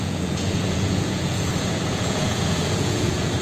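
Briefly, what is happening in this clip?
Steady low engine hum.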